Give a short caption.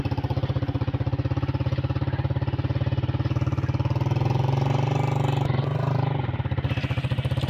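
Motorcycle engine running as the bike is ridden over a rough, muddy dirt track, its note rising and falling with the throttle a few times.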